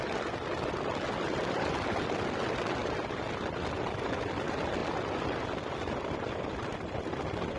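Steady rush of wind and road noise at road speed, with a custom 1100cc single-cylinder turbo diesel motorcycle riding alongside.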